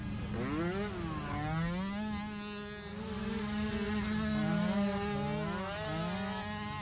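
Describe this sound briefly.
Small engines of youth micro ATVs revving up and easing off as several quads pass one after another, the pitch rising and falling again and again.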